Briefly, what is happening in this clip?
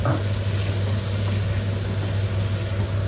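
Boneless chicken pieces sizzling in hot oil in a pot while a silicone spatula stirs them.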